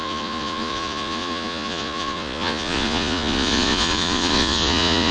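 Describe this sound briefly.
Hitachi wheeled excavator's diesel engine running with a steady whine.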